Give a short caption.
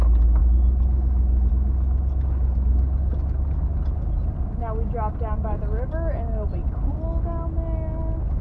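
Low, steady rumble of a 1977 Jeep Cherokee driving slowly down a rough dirt track, heard from inside the cab.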